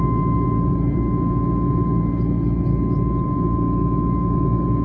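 Jet airliner cabin noise at cruise: a steady, loud rumble of engines and rushing air, with a thin steady whine running through it.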